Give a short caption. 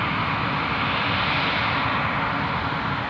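Jet engines of a Singapore Airlines Airbus A350-900 (Rolls-Royce Trent XWB turbofans) spooling up as the airliner starts its takeoff roll.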